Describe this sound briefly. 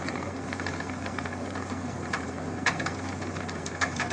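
Wooden spinning wheel running under steady treadling, with a constant low hum and light, irregular clicks from the moving wheel parts.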